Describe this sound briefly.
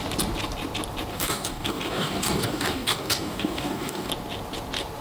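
Guinea pigs chewing watermelon: runs of quick, soft crunchy clicks as they bite and chew the juicy flesh, with a few louder bites now and then.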